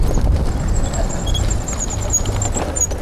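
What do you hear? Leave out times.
Road bike rolling along.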